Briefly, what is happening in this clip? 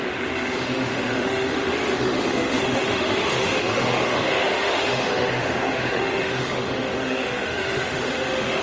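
Double-stack intermodal container well cars rolling steadily past, their steel wheels rumbling and clattering over the rails.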